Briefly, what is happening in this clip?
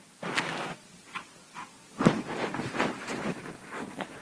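A chihuahua scuffling on bedding as it wrestles with a black cloth.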